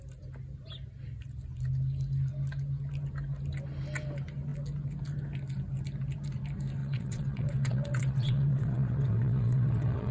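Cat chewing wet flaked fish food from a plate, a run of small wet clicks that grows louder and busier after about two seconds. A steady low hum runs underneath.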